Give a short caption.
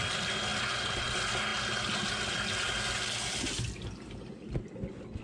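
Kitchen sink faucet running.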